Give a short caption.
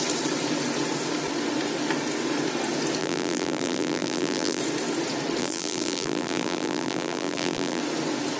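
Chana dal vadas deep-frying in hot oil in a steel kadai: a steady sizzle of bubbling oil.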